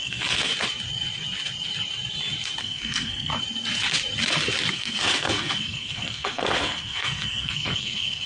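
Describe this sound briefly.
A steady high-pitched insect drone, with scattered sharp clicks and knocks coming at irregular intervals.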